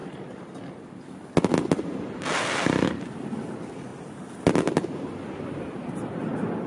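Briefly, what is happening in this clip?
Celtic Fireworks 'Bring It On' 65-shot firework barrage cake firing.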